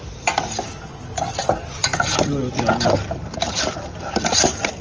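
Metal utensils stirring, scraping and clinking against pots and plates: a string of short clicks and scrapes.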